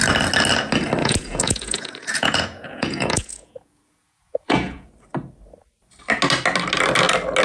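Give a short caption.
Glass marbles rolling and clattering down wavy wooden track grooves and whirling through a plastic spiral funnel, as a dense rattle that cuts off abruptly several times.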